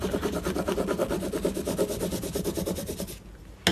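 A pencil scribbling rapidly back and forth over paper laid on patterned tape, taking a texture rubbing with a harder pencil. The scratchy strokes stop about three and a half seconds in, followed by a single short knock just before the end.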